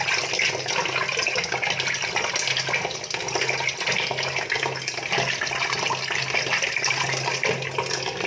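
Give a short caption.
Water running and splashing steadily, with a low steady hum underneath.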